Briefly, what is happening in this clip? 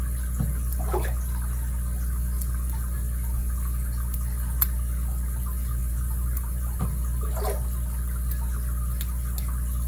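Lock picking: a few faint clicks of the pick and tension wrench working the pins of a lock, over a steady hum and hiss.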